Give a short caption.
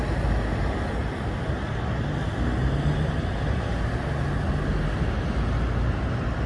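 Steady motorway traffic noise.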